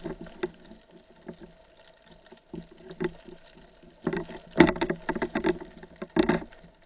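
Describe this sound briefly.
Muffled, irregular sloshing and splashing of water, heard underwater through a waterproof camera housing, with a few sharp knocks. The surges come and go unevenly, several of them loud, without any regular beat.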